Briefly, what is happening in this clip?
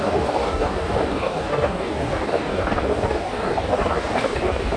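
Wind buffeting the microphone with a steady low rumble, over the continuous wash of sea waves breaking on a rocky shore.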